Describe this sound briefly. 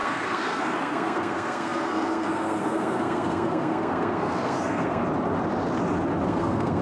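Wind rushing over the microphone with tyre and road noise from a moving pickup truck, heard from its open bed.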